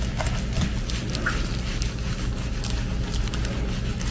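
Knife slicing through a raw yellowtail fillet on a wooden cutting board, heard as faint, scattered soft ticks and taps.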